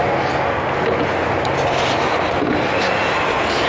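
Steady outdoor background noise with a few faint knocks, one about a second in and a couple more past the middle.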